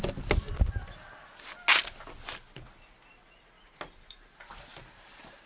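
Footsteps thudding on wooden deck boards for about the first second, with a sharp click about two seconds in. After that, scattered light clicks over a steady high insect hum.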